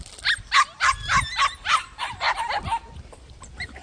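White puppies barking in quick, high-pitched yaps, about three a second, stopping about three seconds in, with one more yap near the end.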